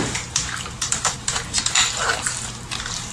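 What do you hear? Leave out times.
Hands working raw chicken pieces in a milky marinade in a metal basin.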